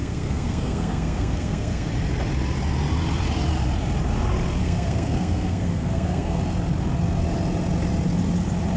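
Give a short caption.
Road traffic at a busy city street: cars and motorcycles driving past with their engines running.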